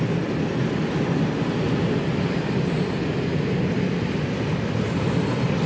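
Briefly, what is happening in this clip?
Freight train of tank wagons rolling past, a steady rumble of steel wheels on rail.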